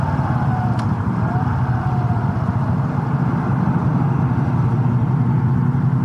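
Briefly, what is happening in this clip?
Honda Super Cub C125's single-cylinder engine running steadily while riding, mixed with wind and road noise.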